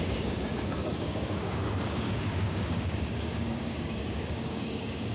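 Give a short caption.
Norfolk Southern freight train's horn sounding several blasts, the last one falling in pitch as the locomotives pass. This gives way to the steady rumble of the diesel locomotives and the clatter of loaded ethanol tank cars rolling over the rail joints.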